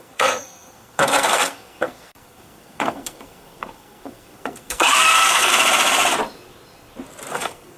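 Cordless drill-driver working at the screws in the back of a CRT television. It gives a short run about a second in, then a longer run of about a second and a half about four and a half seconds in that spins up and holds steady. Clicks and small knocks of the bit and plastic come in between.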